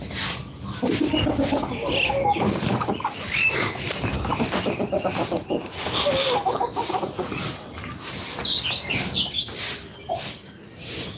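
Desi chickens clucking with short, repeated calls, loudest about half a second in, with a few higher squawks near the end.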